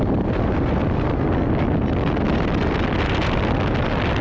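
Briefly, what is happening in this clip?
Wind buffeting the microphone: a loud, steady rumble with no breaks.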